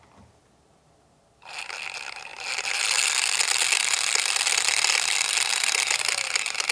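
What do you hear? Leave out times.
Lippert Tuson RV slide-out electric motor running with its gearbox cover off: a dense, fast whirr of the exposed spur gears meshing.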